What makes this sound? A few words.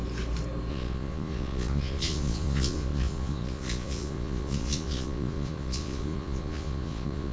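room tone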